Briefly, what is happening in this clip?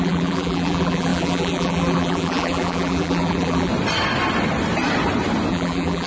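Steady machinery hum of a running sectional garage door panel roll forming line.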